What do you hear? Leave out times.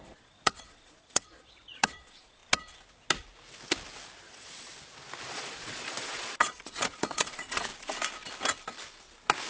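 Sharp chops of a blade cutting into paper mulberry branches.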